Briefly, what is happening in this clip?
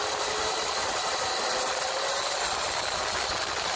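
Electric dirt bike motors whining, the pitch sliding up and down with the throttle, over a steady rush of wind and riding noise.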